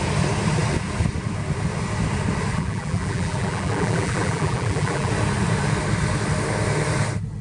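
New Holland CX860 combine harvester running under load while threshing wheat: a steady, loud mechanical drone with a rushing hiss from the threshing and the straw spreading out the back. It cuts off abruptly near the end.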